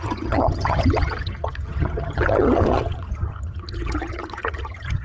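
Canoe paddle strokes in calm river water, with two louder strokes about two seconds apart and softer water movement between them.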